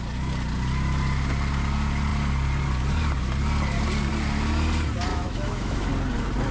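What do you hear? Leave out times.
A motor vehicle's engine running at a steady speed.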